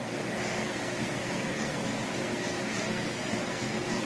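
Steady indoor background hum and hiss, like an air conditioner or fan running, with a few faint soft rustles.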